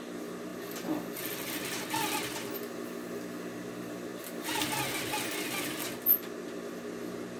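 Sewing machine running steadily, stitching a seam along the edge of a broderie anglaise trim.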